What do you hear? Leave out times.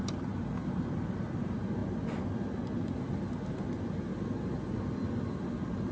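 A steady, low mechanical drone, like a running machine or blower.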